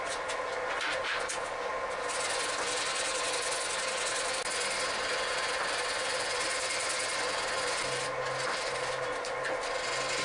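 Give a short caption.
Aluminium die cavity being hand-sanded with abrasive paper, rubbed back and forth along the half-round groove to polish out tool marks.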